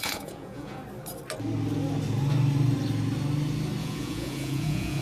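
A few small clicks, then one click followed at once by an electric madhani (churning machine) motor starting and running with a low, rough hum that swells and eases slightly.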